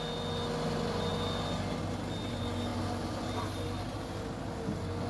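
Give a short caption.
Volvo MC skid-steer loader's diesel engine running steadily as the loader is driven into a pile of dirt to test whether its drive locks under strain.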